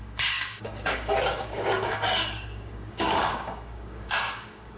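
Thin sheet-metal exhaust heat shields clanking and rattling as they are handled and set down, a string of sharp metallic clanks with a short ring after each, over a steady low hum.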